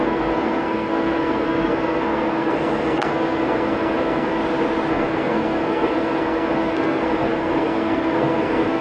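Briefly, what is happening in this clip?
Steady machine hum of a TIG welding setup in use on a steel bracket.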